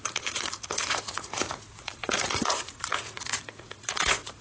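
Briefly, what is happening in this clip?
Thick slime being pressed and peeled out of the wells of a plastic palette by hand, giving a dense run of small sticky crackles and pops.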